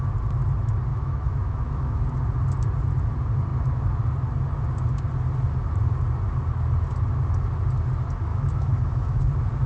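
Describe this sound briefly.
Steady low drone of a car cruising on a highway, heard from inside the cabin: tyre and road rumble with engine noise, and a few faint ticks above it.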